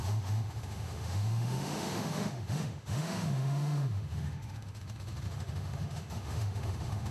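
Rock bouncer buggy's 800-horsepower Chevrolet V8 revving hard twice in quick succession, about one and three seconds in, as it claws up a near-vertical dirt ledge, then running at lower revs.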